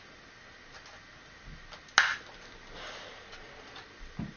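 A toy RC military truck's plastic bonnet clicking open: one sharp snap about two seconds in, then soft handling noise and a short low thump near the end.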